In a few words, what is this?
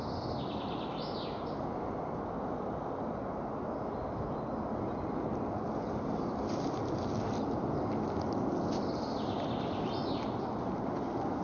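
bird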